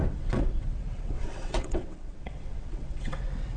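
Two quick knocks, then rumbling handling noise and a few faint taps as the plastic charger and the camera are moved about on a cardboard box.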